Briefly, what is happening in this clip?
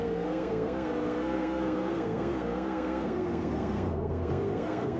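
Dirt late model race car engine at racing speed, its revs rising and falling over and over as the throttle lifts and opens.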